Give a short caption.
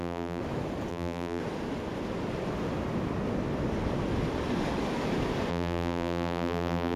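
Ocean waves washing in over a shallow rock reef shelf.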